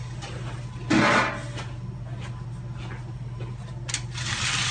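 Handling noise at a foil-lined sheet pan with a wire rack, over a steady low hum: one short louder rustle about a second in, then crinkling of aluminium foil from about four seconds in as a gloved hand works at the pan's edge.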